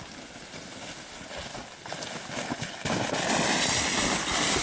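Crunching and sliding on snow, with short crackles at first and a much louder hissing rush from about three seconds in.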